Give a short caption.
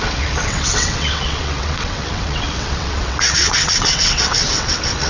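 Small birds chirping now and then over a steady low rumble.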